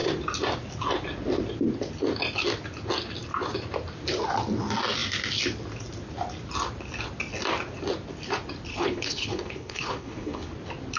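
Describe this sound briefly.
A person chewing and biting food close to the microphone, with an irregular run of small crunches and mouth clicks.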